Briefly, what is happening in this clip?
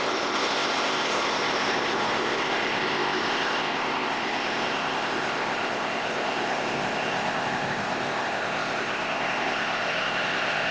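Jet airliner engines running.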